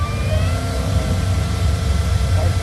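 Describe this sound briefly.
E-flite Draco RC plane's electric motor and propeller whining as the model taxis under low power.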